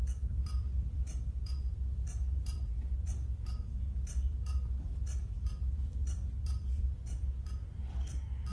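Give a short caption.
Underwater hydrophone recording.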